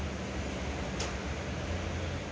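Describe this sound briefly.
Steady city street traffic noise, with buses and cars running on the road and a low, steady engine hum underneath.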